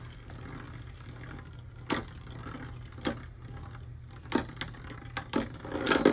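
Two metal-wheeled Beyblade spinning tops whirring inside a clear bowl stadium, with sharp clacks every second or so as they strike each other. Near the end comes a quick run of loud, rattling clashes.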